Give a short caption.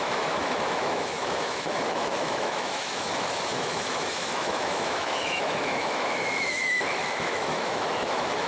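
Continuous dense hissing and crackling of many festival rockets fired along a narrow street, with three descending whistles standing out from it.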